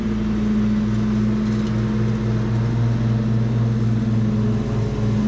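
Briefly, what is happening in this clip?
Riding lawn mower engine running steadily at an even speed as it mows across the lawn, a constant hum.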